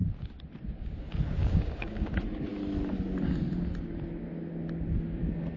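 A motor vehicle engine running, its pitch dropping about two and a half to three and a half seconds in and then holding steady. Irregular low bumps on the microphone come before it.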